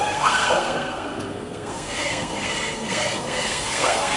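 Hand hacksaw with a fine-toothed blade cutting aluminium clamped in a bench vice, rasping back and forth in strokes that settle into a regular rhythm about halfway through, with a thin high ringing tone.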